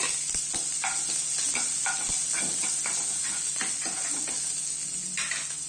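Chopped onion sizzling in hot oil in a nonstick pan with mustard seeds and dried red chilies, a tempering for sundal, while a spoon scrapes and stirs through it in quick, repeated strokes.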